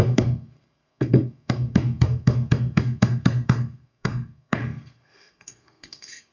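Nylon-faced hammer tapping quickly on the end of a bicycle rear hub axle to drive the old bearing off it: two runs of sharp taps at about five a second, then two single taps, and a few faint light clinks near the end.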